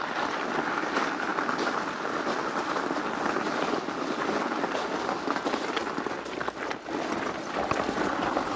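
Pushchair wheels and footsteps crunching steadily on a gravel path.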